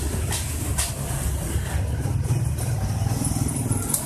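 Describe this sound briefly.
A steady low mechanical rumble, with a few faint clicks.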